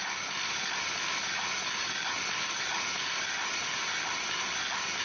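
ProMinent Sigma motor-driven diaphragm dosing pump running in automatic mode at a stroke rate of 90 per minute: a faint regular stroke about every two-thirds of a second over a steady hiss.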